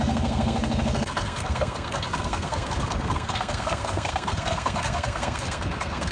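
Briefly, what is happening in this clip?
Small fishing boat's engine running with a steady fast chugging beat.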